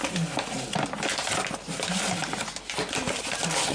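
A paper flour bag rustling and crinkling in quick irregular crackles as a hand works inside it, scooping out wholemeal flour.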